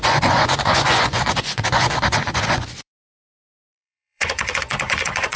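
Marker pen scratching across paper for about three seconds, then a short silence, then rapid keyboard typing clicks near the end.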